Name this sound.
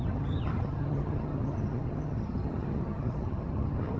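engine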